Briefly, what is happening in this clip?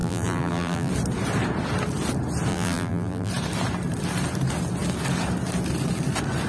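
Hands crushing moulded lumps of dry, gritty red dirt, with a continuous crunchy crackle as the grains and pebbles break apart and trickle down onto loose dirt.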